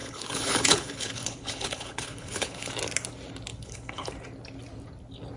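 A bite taken from a burrito and chewed, with faint scattered crinkles and clicks of its wrapper; the loudest clicks come about half a second in.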